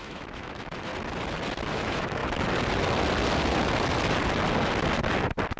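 Strong gale wind blasting across the camera's microphone: a loud, steady rush that swells in over the first two seconds, with a few brief dropouts near the end.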